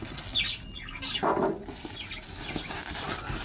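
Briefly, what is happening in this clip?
Cardboard box and packing being handled and pulled apart while an air fryer is unboxed, in irregular scrapes and rustles with a few sharper squeaky bursts.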